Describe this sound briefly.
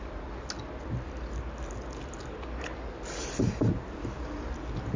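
Close-up eating sounds: wet clicks and smacks of chewing a mouthful of curry and rice, with fingers squishing rice on a steel tray.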